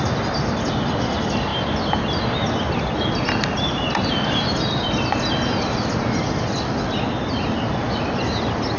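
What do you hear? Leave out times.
Many short, high bird calls over a steady outdoor background hiss.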